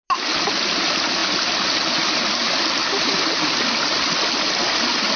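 Water of a small rocky creek running over stones and low cascades, a steady rush that starts abruptly just after the beginning.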